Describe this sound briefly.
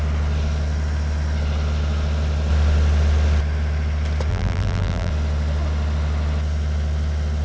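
A steady low mechanical hum, like an engine idling, with a fainter higher drone over it.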